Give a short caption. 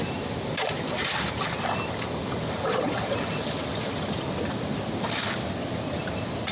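A shovel digging in a shallow muddy pool, striking stones and gravel in sharp, irregular clinks and knocks that come in quick clusters at times. A steady hiss of running water lies under it.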